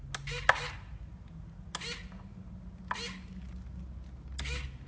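Small RC hobby servo whirring in about six short bursts as it swings its arm to and fro, driven from a switch on the radio transmitter.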